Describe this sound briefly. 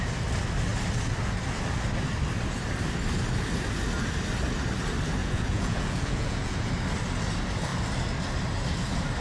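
Freight train of open-top wagons passing: a steady noise of wagon wheels running on the rails.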